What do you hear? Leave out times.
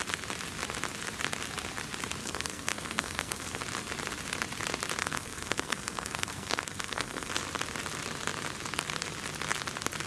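Steady rain falling: a hiss with a dense patter of close drop ticks.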